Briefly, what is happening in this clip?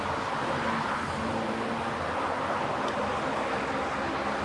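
A car driving along a road.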